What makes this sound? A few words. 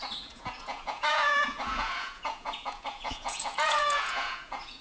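chicken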